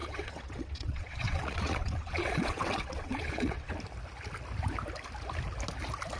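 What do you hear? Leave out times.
Lake water lapping and splashing against shoreline rocks, with wind rumbling on the microphone.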